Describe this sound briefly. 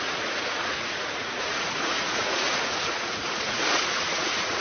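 Steady rush of water along the hull of a sailboat under engine, with wind on the microphone.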